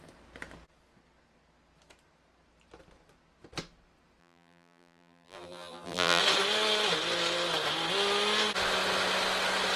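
Plastic clicks as a personal blender cup is fitted, then the 350-watt personal blender's motor runs for about five seconds, starting about five and a half seconds in. Its pitch dips and wavers as the blades work through frozen strawberries and a frozen coconut bar, then holds steady.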